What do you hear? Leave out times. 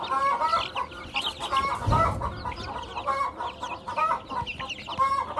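A flock of five-week-old chicks peeping and calling nonstop, many short overlapping chirps, with a faint steady hum underneath.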